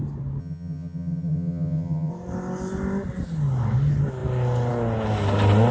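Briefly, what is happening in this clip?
Rally cars at full throttle on a gravel stage, engines revving hard and changing gear.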